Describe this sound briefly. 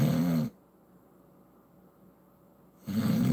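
A man making mock snores: two long snores.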